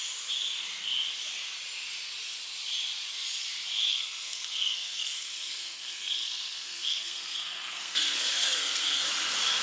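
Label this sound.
crickets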